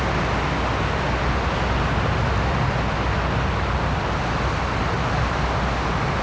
公舘村, Lüdao Township - On the coast
On the coast, Sound of the waves
Zoom H2n MS+XY
Taitung County, Taiwan, 31 October, 07:49